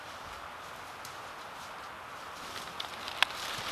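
Steady low hiss of outdoor background with a few light clicks and ticks near the end, one sharper than the rest.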